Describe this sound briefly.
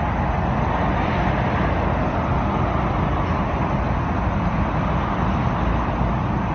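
Steady rumble and hiss of road traffic, even throughout with no distinct events.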